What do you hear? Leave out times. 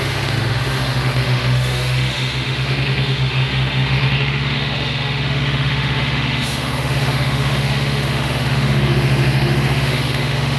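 Diesel tractor engines running hard under full load as two tractors pull against each other in a tug-of-war, with a steady low drone that shifts in pitch a few times as they strain.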